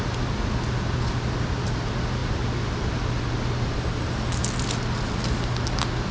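Steady outdoor background noise: an even hiss with a constant low hum underneath and a few faint clicks about five seconds in.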